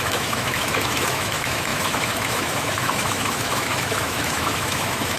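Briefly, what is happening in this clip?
Steady rain falling on garden plants and ground, with many individual drops heard as fine ticks close by.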